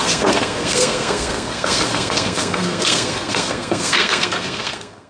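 Scattered knocks and rustling of people moving around a classroom desk as a student lays her head down on it. The sound fades out to silence about five seconds in.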